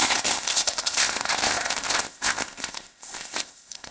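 Foil wrapper of a 2022-23 Panini Revolution basketball card pack being torn open and crinkled by hand: dense crackling for about two seconds, then a few softer crinkles.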